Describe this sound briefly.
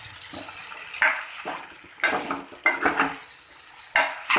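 Spoon stirring in a kadai, scraping and knocking against the pan in irregular strokes as the pickle mixture is turned over.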